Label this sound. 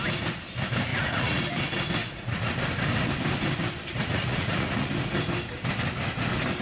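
freight train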